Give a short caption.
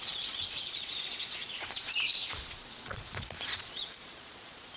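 Songbirds chirping and trilling, with several calls overlapping, against a quiet outdoor background.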